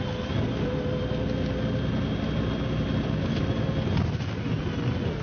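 MCW Metrobus's Cummins diesel engine running steadily, with a steady high whine over the engine note and a single click about three and a half seconds in.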